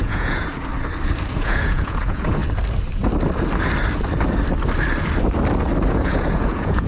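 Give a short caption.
Wind rushing over an action camera's microphone while riding an e-mountain bike fast down a dirt trail, with a steady low rumble of tyres rolling on dirt and a few sharp knocks from the bike.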